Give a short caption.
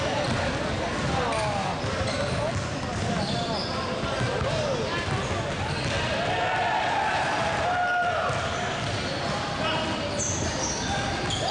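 A basketball being dribbled and bounced on a hardwood gym floor during a game, mixed with players' voices calling out. The sound echoes in a large hall.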